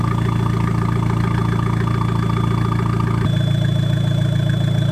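Fiat 500 hatchback's engine idling steadily with a low hum. The sound shifts slightly a little before three and a half seconds in and drops suddenly to a quieter hum near the end.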